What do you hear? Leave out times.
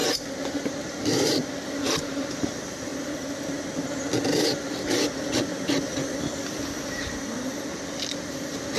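A knife slicing thin shavings off the cut end of a palm flower stalk (manggar), in dozens of short sharp strokes in irregular runs with pauses between. The slicing renews the cut so the sap drips more freely.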